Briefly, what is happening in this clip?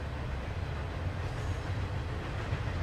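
A train running by with a steady low rumble and wheel noise.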